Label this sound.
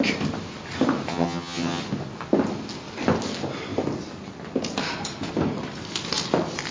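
footsteps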